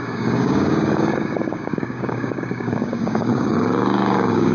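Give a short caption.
1979 Ford Bronco's V8 engine revving as the truck climbs out of a mud hole.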